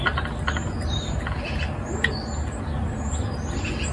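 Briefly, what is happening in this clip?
Small birds chirping: many short, quick, high notes, over a low steady rumble.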